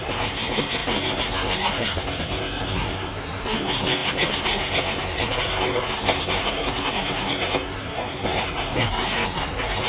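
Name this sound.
drawing on canvas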